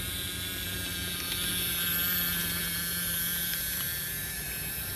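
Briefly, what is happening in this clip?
Small battery-powered motor of a BRIO Old Steam Engine toy train whirring steadily as it pulls wagons along the track, a thin whine of several tones over a low hum.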